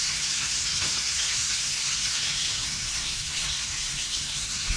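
Fish fillets sizzling steadily in a hot frying pan.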